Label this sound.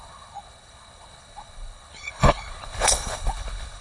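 golf club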